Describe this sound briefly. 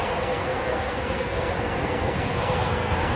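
City street ambience.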